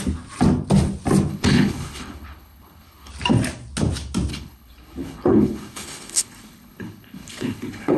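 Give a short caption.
Soft dough being kneaded and pressed against a wooden board: irregular dull thumps and knocks.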